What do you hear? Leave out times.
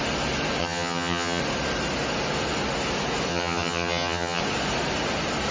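Loud, steady running noise of a tugboat's diesel engine room, a dense even drone with a faint steady hum under it. The live switchboard shows the generator sets are running.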